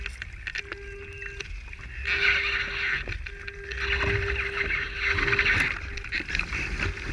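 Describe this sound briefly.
Water rushing and splashing along the hull of an IOM radio-controlled sailing yacht under way, with spray spattering and wind buffeting the stern-mounted camera.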